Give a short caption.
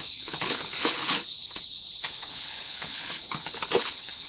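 Hands smearing and pressing wet mud plaster onto a wall, a string of irregular scratchy rubs with a few sharp slaps and clicks. Under it runs a steady high-pitched insect chorus.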